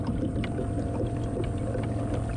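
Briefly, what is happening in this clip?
Water trickling and lapping against a kayak's hull as it moves along, with faint scattered drips and ticks over a steady low hum.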